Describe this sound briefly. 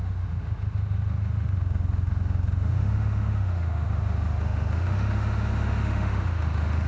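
Tractor engine running steadily as its hydraulics hold the raised olive catcher tipped over the trailer to empty it, the engine speed shifting slightly now and then.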